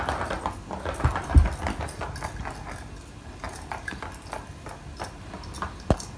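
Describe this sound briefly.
Ball rolling and rattling around the plastic track of a Catit Senses Speed Circuit cat toy as a kitten bats at it.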